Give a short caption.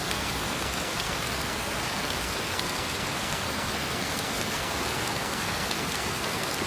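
Steady rain: a constant even hiss with now and then a sharper single drop hit.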